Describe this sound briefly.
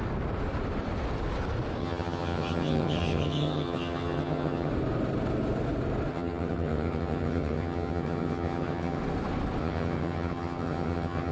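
Go-kart engine running on the throttle with wind rushing past, the engine pitch rising and falling gently with speed through the corners and down the straight.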